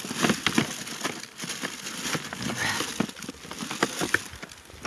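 Rummaging through a box of gear by hand: rustling and crinkling, with scattered small clicks and knocks as items are moved about.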